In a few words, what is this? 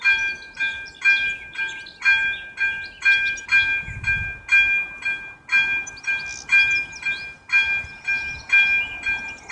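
crossing bell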